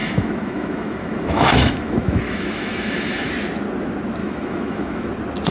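Handling noises: a sharp knock about two seconds in, short stretches of hiss, then a click near the end as a disposable lighter is struck to light its flame.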